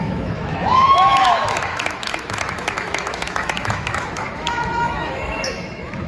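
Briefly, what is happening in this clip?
Basketball game on a hardwood gym floor: a ball bouncing in a run of knocks, sneakers squeaking, and players and spectators shouting.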